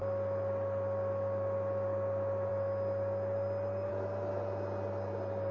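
Vacuum cleaner motor running steadily: a constant whine over a rushing hiss, its pitch drifting slightly up and back about four seconds in.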